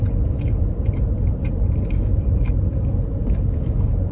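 A man chewing a mouthful of burger, with faint scattered clicks of the chewing, over a steady low rumble inside a car's cabin.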